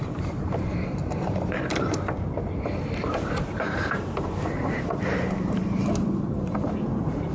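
Irregular small clicks and taps of a mounting screw and screwdriver working against the carburetor as the screw is lined up and threaded in, over a faint steady background hum.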